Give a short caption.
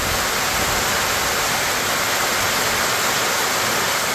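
Steady summer rain falling on pecan trees and grass, an even hiss.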